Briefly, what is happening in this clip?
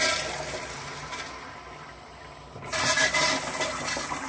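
A 1960-1970s Crane Walton toilet flushing through its flush valve.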